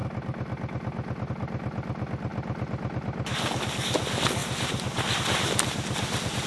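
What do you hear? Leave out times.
ATV engine idling with a steady, even pulse.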